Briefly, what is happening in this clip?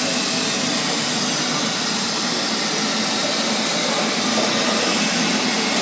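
Neato XV-25 robot vacuum cleaner running at a steady level: the constant high noise of its suction motor and brush, with a few steady tones over the hiss.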